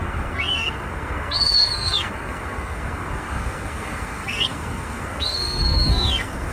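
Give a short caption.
Sheepdog handler's whistle commands to a Border Collie.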